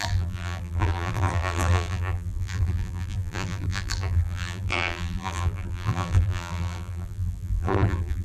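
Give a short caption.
Thin plastic water bottle crackling and clicking under the fingers as kinetic sand is pressed and packed into it, with soft scraping of the sand; irregular clicks and rustles over a steady low hum.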